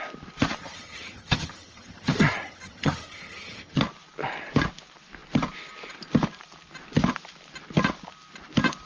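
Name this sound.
digging tool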